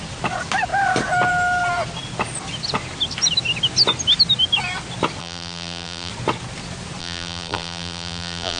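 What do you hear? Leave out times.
Chickens and small birds calling: scattered short chirps and clucks.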